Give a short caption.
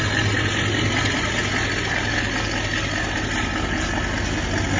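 Dongfeng diesel locomotive's engine running with a steady low drone as it hauls a container train slowly past.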